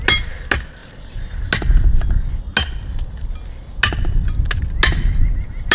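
Cold Steel Bushman all-steel knife chopping into a thick vine on a wooden stump: about seven sharp chops at an uneven pace, some with a brief ring after the blade strikes.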